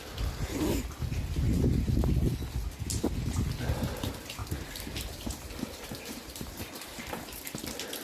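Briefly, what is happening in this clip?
Footsteps and scattered clanks and knocks on steel scaffolding stairs and boards during a climb.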